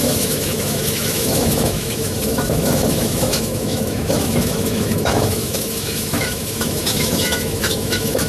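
Chicken fried rice sizzling in a wok as a metal spatula stirs and tosses it, with frequent sharp clicks and scrapes of metal on the pan; the sharpest knock comes about halfway through. A faint steady hum runs underneath.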